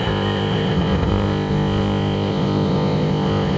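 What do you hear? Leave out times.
Dongfang DF50SST scooter's 88cc big-bore four-stroke engine, fed by a GY6 150cc carburettor, pulling hard under throttle. Its note holds a nearly steady pitch while road speed climbs from about 28 to 39 mph, as the CVT keeps the revs up.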